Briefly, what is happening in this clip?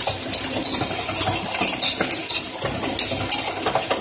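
Jujube paste machine running, with frequent sharp metallic clinks and rattling as the separated pits and skins drop into a stainless-steel bowl.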